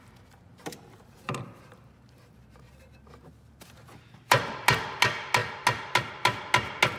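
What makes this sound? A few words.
hammer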